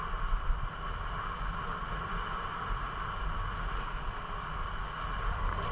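Wind buffeting the microphone of a camera moving along a path: a steady rushing hiss over an uneven low rumble.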